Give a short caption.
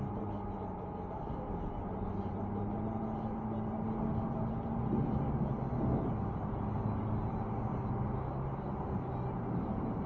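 Steady rumble of highway traffic mixed with wind and tyre noise from a moving e-bike, with low engine tones that shift as vehicles pass.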